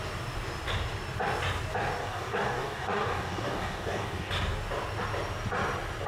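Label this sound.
clicks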